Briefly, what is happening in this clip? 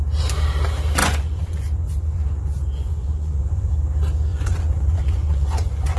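A steady low hum, with scattered light clicks and rustles from food and packaging being handled by hand.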